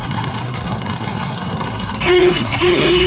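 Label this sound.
car horn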